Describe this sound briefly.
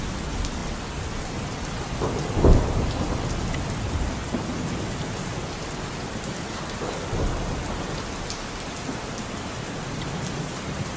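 Steady rain falling, an even hiss.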